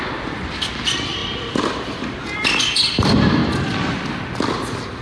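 Tennis racket striking the ball and the ball bouncing on an indoor hard court: several sharp pops, the loudest about three seconds in, each with a short echo in the hall. A brief squeak of tennis shoes on the court comes just before the loudest hit.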